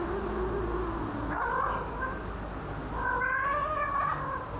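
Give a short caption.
Domestic cats yowling as a tomcat tries to mate with a spayed female who won't have him.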